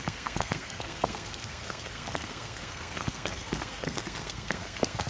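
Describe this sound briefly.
Steady rain falling on forest leaves: an even patter with many separate drop hits.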